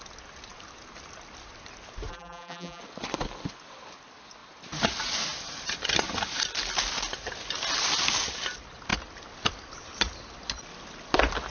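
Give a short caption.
Digging in forest soil and dead leaves.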